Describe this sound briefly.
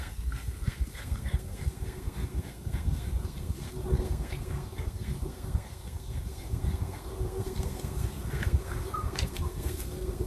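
Small sounds from a bulldog puppy over a steady low rumble.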